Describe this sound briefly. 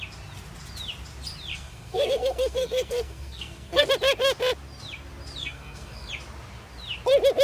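A caged dove cooing.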